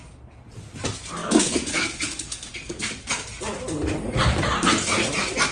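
Small dogs scuffling on a hardwood floor: quick clicking and skittering of claws, with short dog vocal sounds in among it, busiest from about a second in.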